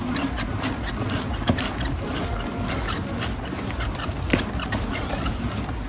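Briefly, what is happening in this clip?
Bicycle with knobby tyres rolling along a paved path: steady wind rumble on the microphone and tyre noise, with a few sharp knocks and rattles from the bike.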